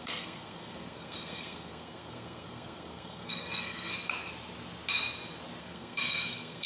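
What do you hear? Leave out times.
A metal spoon clinking and scraping against a ceramic plate of rice, a string of short irregular clinks with a brief ring.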